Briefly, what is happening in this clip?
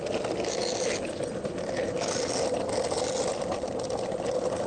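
Wheels rolling fast over asphalt with wind rushing past the microphone: a steady hum with scattered clicks and rattles, growing louder as the speed builds.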